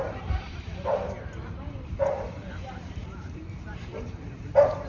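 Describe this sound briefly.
A dog barking in short, sharp barks.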